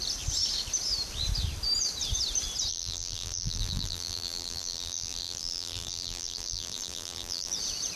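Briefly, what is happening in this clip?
A dense chorus of many small birds chirping and twittering without a break.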